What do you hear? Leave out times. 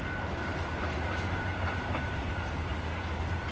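Amtrak passenger train's bilevel cars rolling along the rails: a steady low rumble with scattered clicks and a thin, steady high whine above it.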